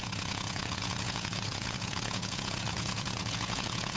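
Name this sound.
dragster engine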